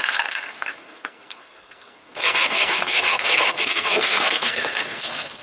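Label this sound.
hand saw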